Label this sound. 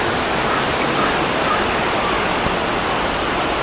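river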